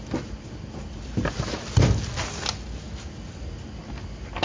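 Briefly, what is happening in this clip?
Hands unwrapping a shrink-wrapped box set.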